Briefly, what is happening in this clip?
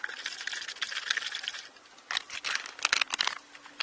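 Irregular knocks, clicks and scraping from hands working with wet mortar and a rubber builder's bucket.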